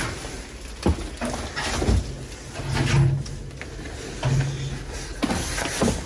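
Footsteps and scattered knocks on a debris-strewn wooden floor, about four sharp knocks a second or more apart, with two short low sounds in between.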